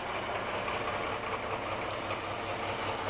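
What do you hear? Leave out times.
Class 202 (ex-DR V100) diesel-hydraulic locomotive passing close by, its diesel engine running with a steady low throb.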